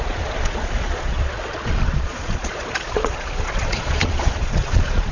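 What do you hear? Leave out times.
Canoe paddle strokes and water swishing along the hull on a river, in uneven swooshes, over a low rumble of wind on the microphone.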